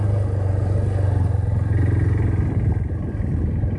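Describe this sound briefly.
ATV engine running steadily under way, a constant low drone.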